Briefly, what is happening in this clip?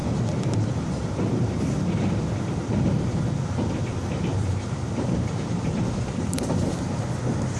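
Inside a JR Narita Express E259-series train running at speed: a steady low rumble of wheels on the track.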